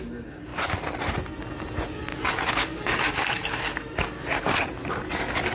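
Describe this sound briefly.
Spatula scraping cake batter out of mixing bowls into a bundt pan: irregular scraping and rustling strokes with a few sharp clicks.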